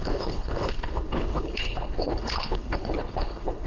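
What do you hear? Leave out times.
Close-miked mouth sounds of a person biting into and chewing food, a continuous run of short clicks and smacks.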